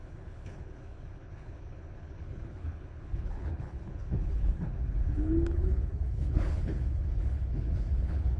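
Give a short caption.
New York City subway train standing at an elevated station.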